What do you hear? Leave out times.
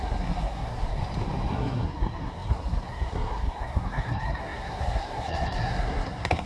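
Electric go-kart's motor whining faintly, its pitch rising and falling slowly with speed, over a steady low rumble from the kart on the track.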